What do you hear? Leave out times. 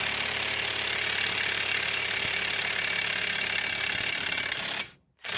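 High-torque impact wrench hammering against Torx bits locked in a bench vise, a torture test of the bits.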